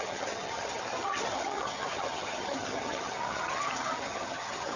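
Many ready-to-lay hens in battery cages clucking, with scattered short calls over a steady hiss, and two sharp clicks, one at the start and one about one and a half seconds in.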